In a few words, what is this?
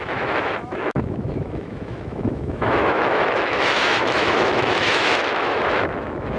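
wind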